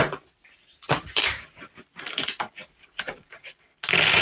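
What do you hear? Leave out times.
Packing straps being pulled loose.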